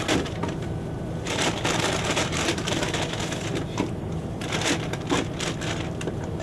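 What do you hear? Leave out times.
Packaging crinkling and rustling, with scattered sharp clicks and knocks as items are handled on a shop counter.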